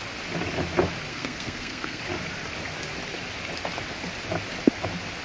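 Steady rain falling, an even hiss, with a few light knocks and taps, the sharpest about four and a half seconds in.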